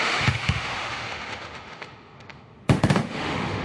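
Fireworks: a loud hiss of burning stars fading over the first two seconds, with a couple of low thumps, then a quick volley of sharp bangs about three seconds in.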